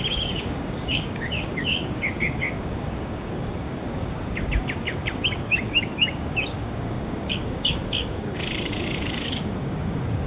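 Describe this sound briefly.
Northern mockingbird singing in bursts of short chirping notes and repeated phrases.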